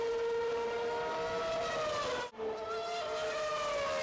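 Racing car engines running at high revs on the circuit: a loud, sustained high-pitched note with several pitches that shift slowly, broken off briefly about two and a half seconds in.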